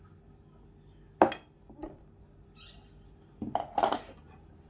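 Kitchen utensils knocked and set down on a wooden cutting board: one sharp clack about one and a half seconds in, a lighter knock shortly after, then a quick cluster of knocks and clatter near the end.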